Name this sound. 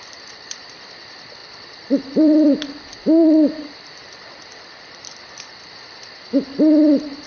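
owl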